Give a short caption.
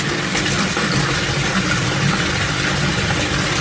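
ACP-631 submersible aquarium water pump running, its outlet jet splashing and churning the water steadily, with a low motor hum underneath.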